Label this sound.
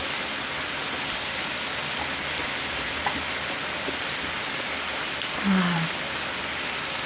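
sizzling meat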